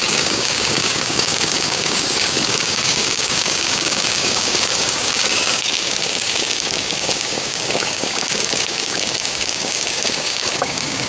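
Open wood fire crackling with scattered small pops over a steady hiss from a wok of water boiling on it.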